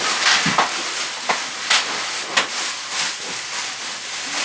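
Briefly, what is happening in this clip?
Handling noise as a small CNC engraver and its hoses are lowered back into a cardboard shipping box: a few sharp knocks and clicks.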